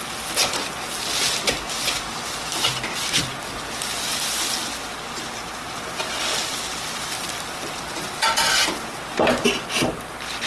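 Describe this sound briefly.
Rustling of a plastic splash sheet and scattered clicks and knocks of hand work on the expandable rubber drum of a lapidary sanding machine while a new 400-grit sanding belt is fitted. The machine is switched off, with no motor running.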